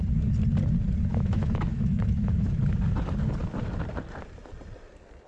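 Mountain bike rolling fast downhill: heavy wind rumble on the microphone with scattered clicks and knocks from the bike rattling over the trail. It all fades away from about four and a half seconds in as the bike slows.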